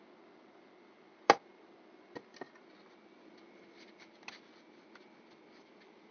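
Butter spitting and popping as it melts in a hot frying pan: scattered sharp pops, one much louder about one and a half seconds in, over a faint steady hum.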